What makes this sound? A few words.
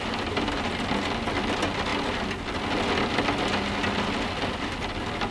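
rain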